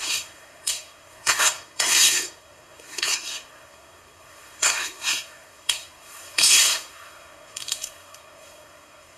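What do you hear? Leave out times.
Metal kitchenware clanking and scraping: a stainless steel potato ricer knocking against a pot and bowl as the last boiled potatoes are scooped and pressed.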